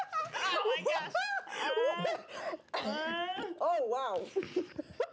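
Two women laughing and exclaiming without clear words, their voices swooping up and down in pitch.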